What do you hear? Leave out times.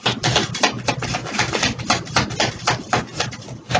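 A deck of oracle cards being shuffled by hand.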